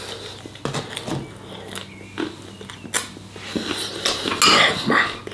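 A man chewing food, with a fork clicking and scraping on a plate in short scattered bursts; the sharpest, loudest clink comes near the end.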